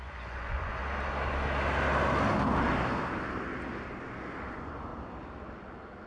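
A road vehicle passing close by: tyre and engine noise swells to a peak a little under two and a half seconds in, then fades away.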